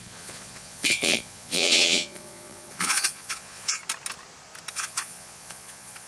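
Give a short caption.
Scattered knocks and metal clinks of outdoor cooking work at a pot.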